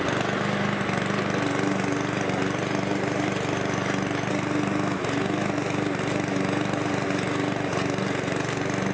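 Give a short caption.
Cobra MX460 SPC petrol rotary lawn mower running steadily while cutting grass in mulching mode, its engine note holding an even pitch.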